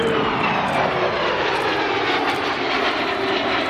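Kawasaki C-1 twin-turbofan transport flying past, engine noise loud and steady, its whine falling slowly in pitch as it passes.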